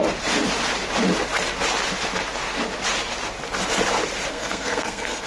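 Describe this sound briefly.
Rustling and brushing of long shaggy faux fur and costume fabric handled by hands.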